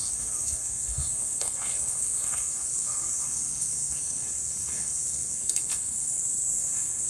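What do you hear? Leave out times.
Steady high-pitched chorus of insects, with faint scattered clicks and rustles from green onion stalks being trimmed by hand.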